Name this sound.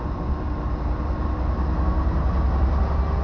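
diesel locomotive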